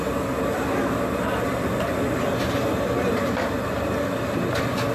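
Steady background rumble and hum of a busy street-food stall, with a few light clicks near the middle and near the end.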